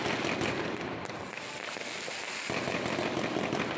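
Fireworks going off in a dense, rapid, continuous crackle of bangs. It eases a little about halfway through, then picks up again.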